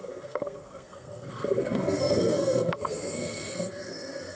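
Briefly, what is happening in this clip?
Scuba regulator breathing heard underwater.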